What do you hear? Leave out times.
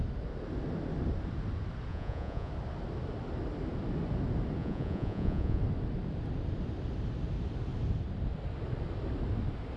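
Steady rushing of turbulent water from dam spillway flood gates releasing a heavy flow, mixed with wind buffeting the microphone.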